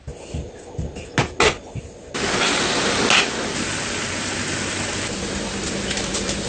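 Two sharp clicks, about one and a half seconds in and again about a second and a half later, over steady room noise with a faint low hum near the end.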